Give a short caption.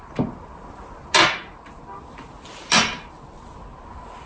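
Wooden xiangqi (Chinese chess) pieces slapped down onto a felt board over a glass tabletop as moves and a capture are made.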